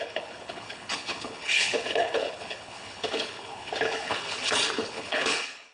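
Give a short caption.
Metal hand tools clinking and scraping against a lawn mower while the oil drain plug is worked out: a series of short, irregular metallic clinks and rattles.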